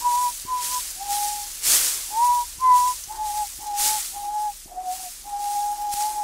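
A person whistling a slow tune: a string of short notes, then one long held note near the end, with breaths audible between phrases.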